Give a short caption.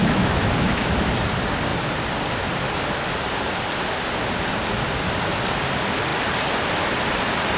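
Heavy rain drumming on corrugated roof sheets as a steady hiss.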